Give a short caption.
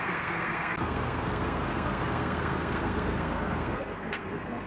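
Street ambience of parked buses running at idle, a steady hum under a noisy haze, with voices of people in the background.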